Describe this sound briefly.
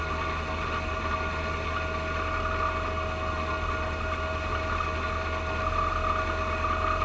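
Three-cylinder diesel engine of a John Deere 1025R compact tractor running steadily while it drives a front-mounted 54-inch snow blower through heavy wet snow, with a steady whine over the engine hum.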